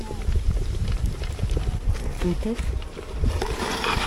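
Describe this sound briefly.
Wind rumbling on the microphone, with faint distant voices now and then.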